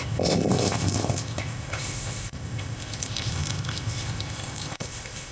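Water poured from a clay pitcher into an aluminium bowl of sliced banana stem, a steady pour after a thump about half a second in.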